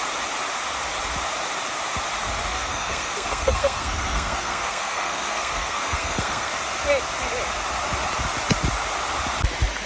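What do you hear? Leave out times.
Waterfall pouring into a plunge pool: a steady, even rush of falling water, with scattered low thumps of wind on the microphone.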